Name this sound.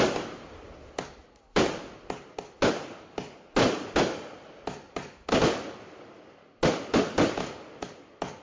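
firework cake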